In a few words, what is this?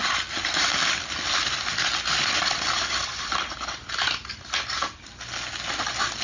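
plastic packaging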